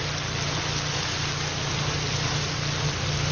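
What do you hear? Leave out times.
Deep-frying oil sizzling densely as a batch of bugak (rice-paste-coated crisps) is tipped into a steel fryer and turned over with a wire mesh strainer, with occasional light clinks of the strainer against the metal. A steady low hum runs underneath.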